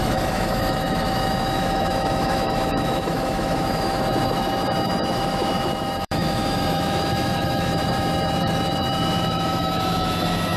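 Helicopter noise heard from inside the cabin in flight: a loud, steady rotor and engine din with a steady high whine over it. The sound breaks off for an instant about five and a half seconds in.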